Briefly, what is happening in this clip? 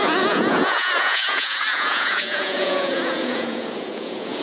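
Small gas engine of lawn equipment running hard with a wavering pitch.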